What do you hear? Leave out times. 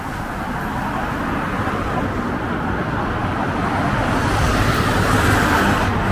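Road traffic on a city street: the steady noise of cars going by, building gradually.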